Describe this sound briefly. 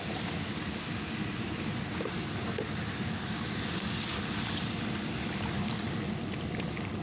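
Chicken stew cooking in a cast-iron pot-lid griddle as liquid is poured in, with sharp knocks and scrapes from a wooden spatula now and then, over a steady low rumble.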